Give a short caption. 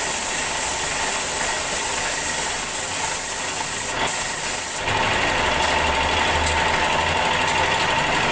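Compressed-air spray gun hissing steadily as it lays down black paint.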